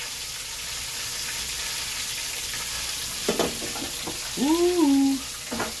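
Steady high sizzle of fish frying in hot oil. A short knock comes about three seconds in, and a brief hummed voice sound rises and falls around four and a half seconds in.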